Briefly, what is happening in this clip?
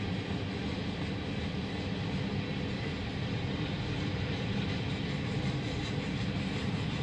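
Freight train's cars rolling past over the rails in a steady, continuous low rumble.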